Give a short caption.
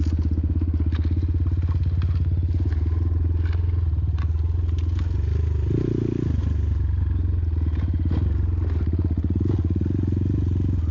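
Enduro dirt bike engine running under load on a steep hill climb, mostly steady, with the throttle dropping off and picking up again a few times.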